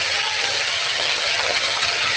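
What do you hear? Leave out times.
Food sizzling as it fries in a pan, a steady hiss with a few sharp knocks and clinks of utensils scattered through it.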